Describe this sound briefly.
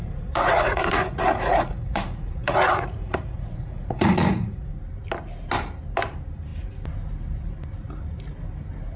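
A metal spoon scraping through cooked rice and knocking against the side of the pot while stirring, with a few sharp taps.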